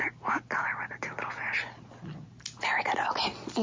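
A woman whispering softly, then speaking aloud near the end.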